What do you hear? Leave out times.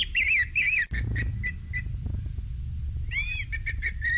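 Orange-headed thrush singing: two bursts of loud whistled phrases.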